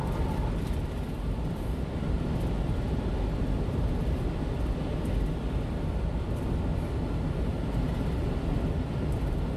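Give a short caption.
Steady low road and engine rumble inside the cab of a 1-ton refrigerated box truck driving at highway speed.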